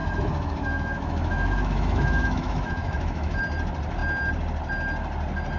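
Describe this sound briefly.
Side-loader recycling truck running.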